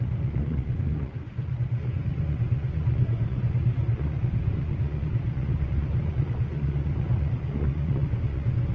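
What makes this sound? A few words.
truck engine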